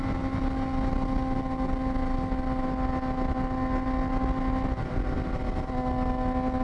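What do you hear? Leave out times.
Sportbike engine running at steady, fairly high revs while cruising, heard from the rider's helmet camera over wind rush.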